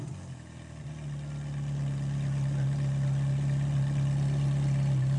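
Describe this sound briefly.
Supercar engines revving hard.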